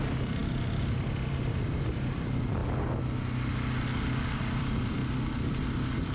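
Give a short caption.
KTM 690 single-cylinder motorcycle engine running steadily at cruising speed, with wind rushing over the microphone.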